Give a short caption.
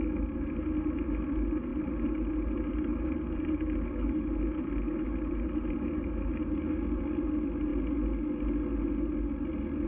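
Steady, unchanging road and wind noise of riding along a paved street, heard through a low-mounted action camera.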